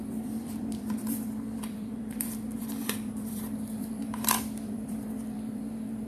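Origami paper being folded in half and creased by hand on a cutting mat: a few short crinkles and clicks of paper, the loudest near the end, over a steady low hum.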